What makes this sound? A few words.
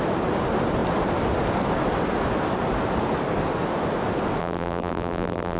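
ocean waves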